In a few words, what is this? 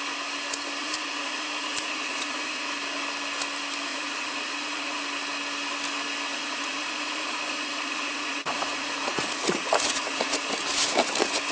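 foam insulation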